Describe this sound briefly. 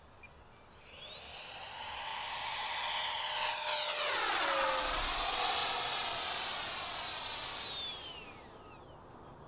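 Freewing F-22 Raptor RC jet's 90mm electric ducted fan whining through a low, fast pass.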